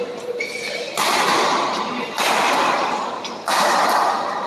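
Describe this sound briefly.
Badminton racket strings striking a shuttlecock in a fast doubles rally.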